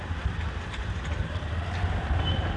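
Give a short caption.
Wind rushing over the camera microphone and road noise from a moving motor scooter: a steady, loud low rumble that flutters in level.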